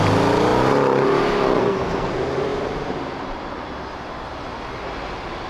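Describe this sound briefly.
Porsche Boxster engine pulling away at low revs.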